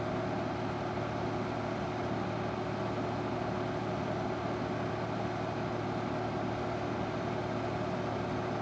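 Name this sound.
tractor engine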